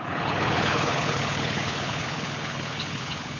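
Steady outdoor background noise that fades in just after the start: an even rushing hiss with a faint low hum beneath it, with no distinct events.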